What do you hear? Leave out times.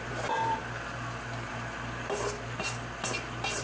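A spoon clinking and scraping against cookware as chopped bell peppers and onions are spooned into a pot of chicken: many short, irregular clinks, a few of them ringing briefly.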